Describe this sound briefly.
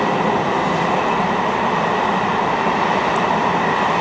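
Electric train passing on the railway line with a steady rumble and faint whining tones.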